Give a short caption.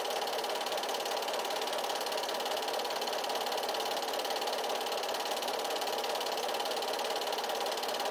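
8mm film projector running: a steady mechanical whirr of the film transport that does not change.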